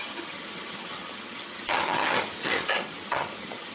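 Chicken and diced squash frying in a skillet with a faint, steady sizzle. About two seconds in comes a cluster of sharp knocks and scrapes as a slotted spatula stirs against the pan.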